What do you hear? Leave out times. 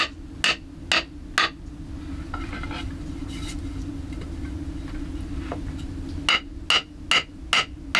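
Hammering.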